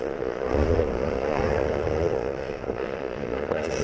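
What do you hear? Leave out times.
Indoor ice hockey rink sound heard from inside the net: skates scraping on the ice under a steady hum.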